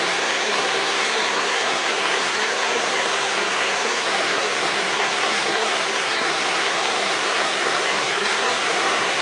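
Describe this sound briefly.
Tannery Falls, a tall cascading waterfall on Ross Brook: a steady rush of water pouring and splashing over rock, growing slightly louder in small steps a few times.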